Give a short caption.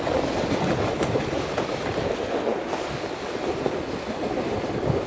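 Dog sled runners gliding and scraping steadily over a groomed, packed snow trail as a four-dog team pulls the sled.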